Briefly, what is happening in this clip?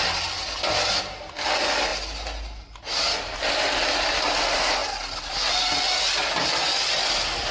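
Small electric motor and plastic gearbox of a toy remote-control car whirring in many short stop-start bursts as it drives, its wheels rolling over a rough terrazzo floor.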